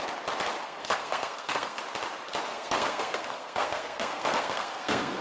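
A traca, a long string of firecrackers laid on the road, going off in a fast, uneven run of loud cracks.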